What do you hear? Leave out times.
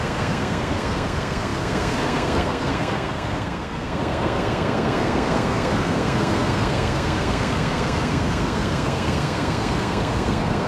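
Heavy surf breaking and washing over a rocky shore right around the microphone, a continuous rush of foaming water.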